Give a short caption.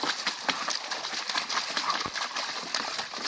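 Border collie pawing and stomping in a shallow plastic paddling pool, the water splashing and sloshing in rapid, irregular strokes.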